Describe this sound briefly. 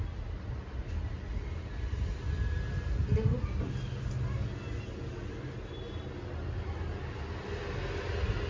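A steady low rumble, with faint voices in the background.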